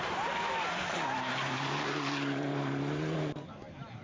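Rally car engine held at high revs as the car passes on a wet, muddy gravel stage, with a loud rush of tyre and spray noise and spectators' voices calling out in the first second or so. The sound cuts off suddenly near the end.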